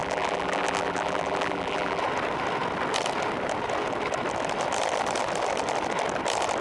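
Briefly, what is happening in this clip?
Wind rushing steadily over the microphone of a handlebar-mounted camera on a road bike descending at speed, with scattered small clicks and rattles.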